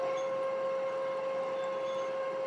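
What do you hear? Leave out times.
Machine-shop noise from running machinery: a loud, steady, high whine over a rough mechanical rumble.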